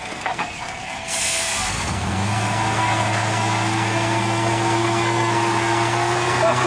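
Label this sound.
truck engine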